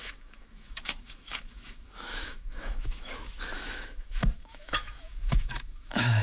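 Digging by hand into soil packed in a rock hollow: a hand tool scraping and striking earth and stone in irregular strokes, with two sharper knocks about four and five seconds in.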